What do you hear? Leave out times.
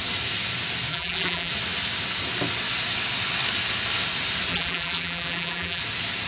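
Green beans sizzling steadily as they sauté in a metal wok, stirred with a spatula that scrapes and now and then knocks against the pan.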